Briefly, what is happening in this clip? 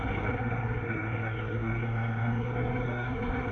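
Ducati Multistrada motorcycle engine heard from onboard while riding. The engine note rises and falls gently with the throttle through bends, over steady wind and road noise.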